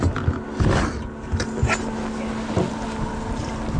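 Steady low hum of a bass boat's electric trolling motor, with several short knocks and scuffs of handling on the boat and a louder brief rush of noise about a second in.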